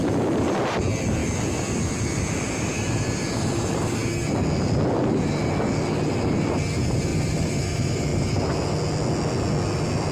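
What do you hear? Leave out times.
Small motorcycle-type engine held at high revs under full throttle, heard from on board at speed with wind rushing over the microphone. The sound stays loud and steady.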